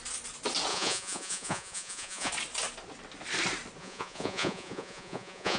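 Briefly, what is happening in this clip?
Wheeled hard plastic tool case rolled across a tile floor: irregular clicks, knocks and rattles from the wheels and case, with a couple of brief scraping sounds.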